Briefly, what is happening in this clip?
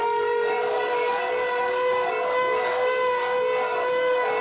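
A siren sounding one long, steady tone.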